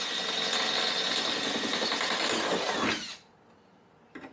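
Power drill with a small bit boring into the Jeep's sheet-metal rocker panel: a steady high motor whine, with a rapid chattering of the bit in the metal about two seconds in. The drill then winds down and stops a little after three seconds.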